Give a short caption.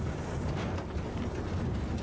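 Truck driving along a rough sandy dirt track: steady engine and road noise with body rattle, mixed with wind on the microphone from riding in the open back.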